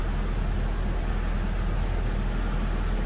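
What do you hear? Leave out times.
2011 Ford Fiesta's four-cylinder engine idling steadily, heard from inside the cabin.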